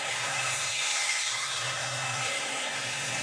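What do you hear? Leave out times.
CNC router spindle with a 1/8" single-flute compression bit cutting full-depth through 3/4" plywood in one pass, a steady high whine over dense cutting noise.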